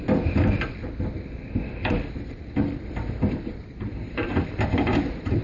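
Phillips screwdriver loosening the screws that hold a case fan to a desktop computer's sheet-steel case: faint, irregular metal clicks and scrapes.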